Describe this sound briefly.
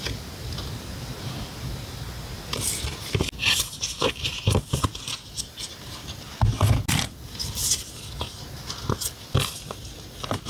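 Paper stickers and labels being handled on a desk: scattered rustles, light taps and clicks, with a few short tearing sounds.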